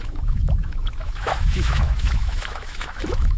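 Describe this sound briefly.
Shallow muddy water sloshing and splashing in irregular surges as a man wades through it and gropes in the mud with his hands for fish, over a heavy low wind rumble on the microphone.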